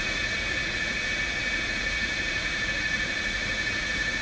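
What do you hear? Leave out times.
Jet turbines running steadily during an F-4E Phantom's engine power-up, with a ground air-start cart hooked up: a loud, even whine with several high steady tones over a constant rush.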